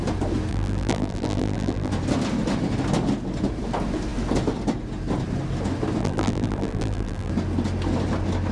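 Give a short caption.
Tractor-driven feeder wagon running: a steady low machine hum with constant irregular clattering and rattling from the mixing mechanism, as crimped maize grain pours in from a loader bucket onto the silage.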